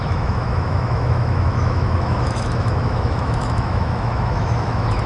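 Steady high insect drone over a constant low rumble, with a few faint ticks and several short falling chirps in the last second or so.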